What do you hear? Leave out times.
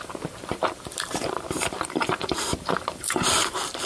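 Close-miked chewing of a mouthful of poutine, fries with gravy and cheese curds, heard as irregular soft clicks of the mouth.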